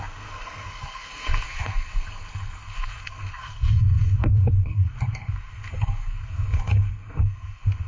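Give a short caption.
Muffled underwater sound of a spearfisher swimming: water surging and sloshing against the camera in uneven waves.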